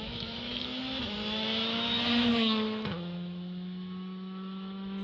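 Rally car accelerating hard past and away: the engine revs climb, drop at a gear change about a second in, climb again to the loudest point as the car goes by, then drop sharply at another gear change and hold steady as it pulls away.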